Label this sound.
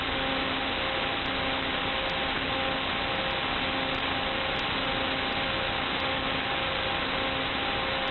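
electrical noise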